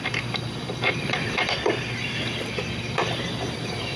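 Sharp clicks and taps of hard plastic parts on a Zodiac MX6 pool cleaner as they are handled and fitted back together: a quick run of clicks between about one and two seconds in, and one more just after three seconds.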